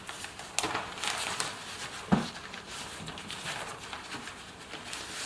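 Crinkling and rustling of a sound-deadening sheet being peeled and pulled away from a car door's inner panel by hand, with a couple of sharp clicks.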